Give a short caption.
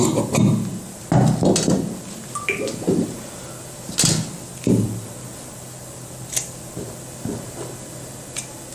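Large tailoring scissors snipping through cotton blouse-lining fabric on a cutting table.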